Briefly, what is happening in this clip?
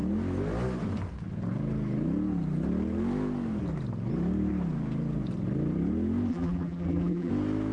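Polaris RZR side-by-side engine revving up and falling back in repeated throttle blips as it crawls over rocks, with steadier running in between. Scattered knocks and clatter from the rocks underneath.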